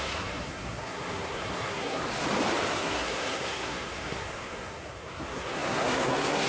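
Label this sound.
sea waves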